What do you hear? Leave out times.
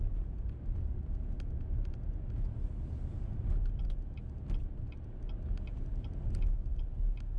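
Car cabin noise while driving on a snowy road: a steady low rumble of tyres and engine, with many light, irregular ticks throughout.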